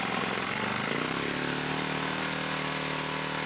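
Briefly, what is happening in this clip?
Tecumseh Enduro OHH55 single-cylinder small engine running, its speed shifting up and down several times as the throttle and idle are worked. It won't settle at low idle, which the owner puts down to a broken throttle spring.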